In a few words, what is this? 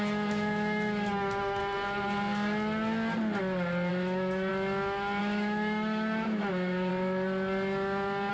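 race car engine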